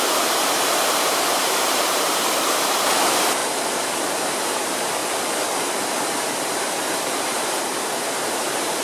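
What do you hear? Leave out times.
Water pouring over the tiers of a stone cascade fountain, a steady rushing splash.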